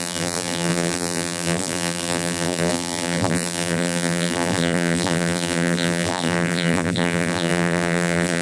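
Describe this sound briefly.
A bird chirping over and over in short, high, downward-flicking notes, over a steady outdoor hiss. Scattered rustling and handling noise from a cloth sack being worked by hand.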